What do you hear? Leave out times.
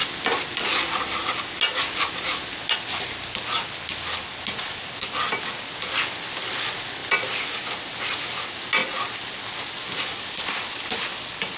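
Eggs, shrimp and zucchini sizzling in a hot frying pan as a spatula stirs the setting eggs around.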